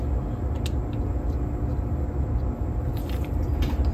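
A few faint, short clicks of small tools and parts being handled on a cassette deck's tape transport during capstan end-play adjustment, over a steady low hum.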